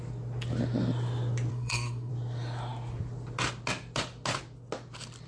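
Plastic deli container being pried open: a single sharp click, then a quick run of about five sharp plastic clicks and snaps in the second half. A low steady hum sits underneath in the first half and fades out.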